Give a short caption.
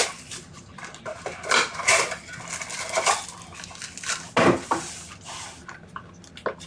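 2020 Bowman Chrome baseball card boxes and packs being handled and torn open: rustling and tearing of wrappers and cardboard, with several sharp taps spread through.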